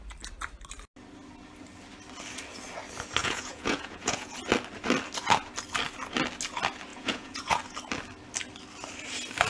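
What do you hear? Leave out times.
Chewing and crunching mouthfuls of crushed coloured ice.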